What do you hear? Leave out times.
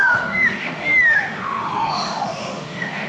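Australian magpies carolling.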